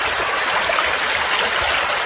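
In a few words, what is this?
stream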